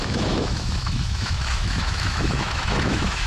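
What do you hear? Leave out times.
Wind buffeting the microphone of a camera carried by a skier moving downhill, with skis hissing and scraping on the snow.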